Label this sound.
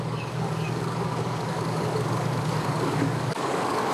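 engine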